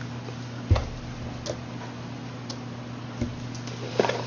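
A small cardboard box being handled and opened: a few light taps, then a quick run of clicks and rustles near the end, over a steady low hum.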